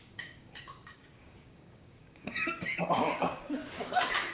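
A person coughing loudly in a rapid run that starts about two seconds in, after a quieter stretch with a few faint clicks.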